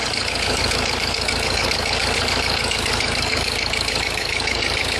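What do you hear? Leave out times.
Ford Model T's four-cylinder side-valve engine running steadily, its firing making a fast, even patter.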